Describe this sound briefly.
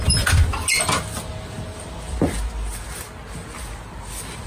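Interior door opening by its lever handle.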